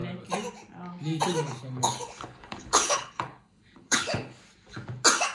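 A low wordless voice at first, then a person coughing about four times, roughly a second apart, the last cough the loudest.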